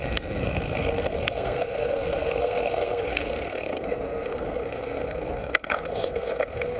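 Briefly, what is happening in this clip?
Mountain bike rolling downhill: wind buffeting the bike-mounted mic and the knobby tyre running over the dirt trail, with scattered clicks and rattles from the bike.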